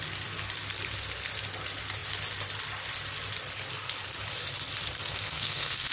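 Stuffed green chillies sizzling in a little oil in a nonstick frying pan over low heat: a steady hiss with scattered crackles, growing louder near the end.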